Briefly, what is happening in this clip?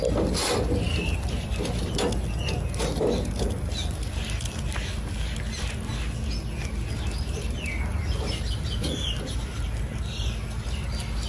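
A metal spoon clinking and scraping against a stainless steel bowl as shredded salad is tossed, in irregular taps that are loudest and most frequent in the first two-thirds.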